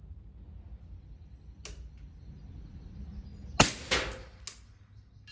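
.300 Blackout AR with a 6-inch Faxon barrel firing subsonic rounds. There is one sharp, loud shot about four seconds in, with several fainter sharp knocks before and after it.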